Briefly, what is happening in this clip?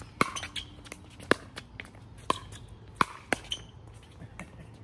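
Pickleball rally: about a dozen sharp pops at uneven intervals as paddles strike the hard plastic ball and it bounces on the court.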